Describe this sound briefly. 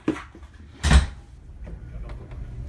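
Doors being opened and shut: a handful of sharp knocks and thumps.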